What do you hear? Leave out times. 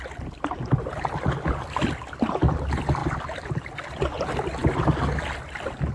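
Water lapping and splashing against the bow of an inflatable stand-up paddleboard as it moves over small waves, with irregular splashes, under a steady rumble of wind on the microphone.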